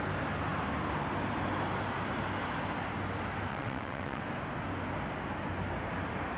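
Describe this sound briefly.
Steady city street traffic noise: car and truck engines running and tyres on the road, with a low engine hum throughout.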